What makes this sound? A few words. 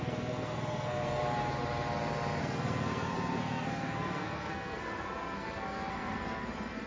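aircraft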